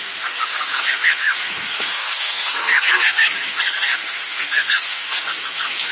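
Canada geese calling: short repeated calls throughout, with a burst of loud honks a little over two and a half seconds in, just after a hiss about a second long.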